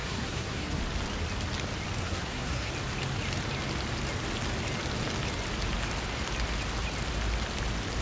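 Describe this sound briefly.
Steady rain falling, an even hiss with scattered drop ticks on surfaces.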